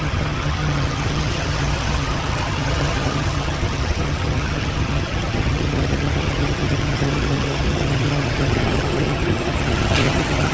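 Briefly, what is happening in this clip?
A steady, loud low engine drone, unchanging throughout, with a few faint clicks.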